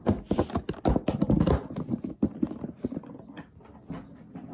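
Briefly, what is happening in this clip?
Rummaging through plastic storage containers of small items.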